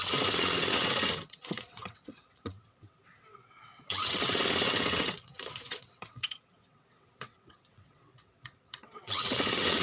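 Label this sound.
sewing machine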